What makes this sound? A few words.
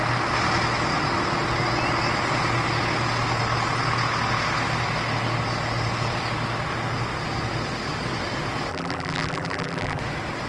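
diesel locomotive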